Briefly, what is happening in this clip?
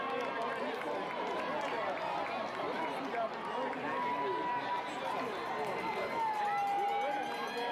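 Crowd noise from a football sideline and stands: many voices talking and shouting over one another.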